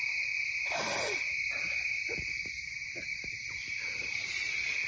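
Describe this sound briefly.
Insects trilling steadily on one high note.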